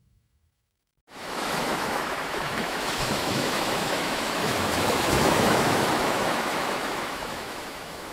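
Ocean surf on a beach: a steady rush of breaking waves that comes in suddenly about a second in, swells, eases off and fades out at the end.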